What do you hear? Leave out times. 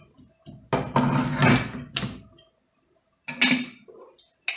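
Kitchen clatter.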